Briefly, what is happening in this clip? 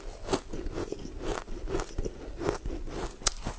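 Close-miked crunching and chewing of hard purple balls of food: a dense run of sharp, crackly bites and crunches one after another.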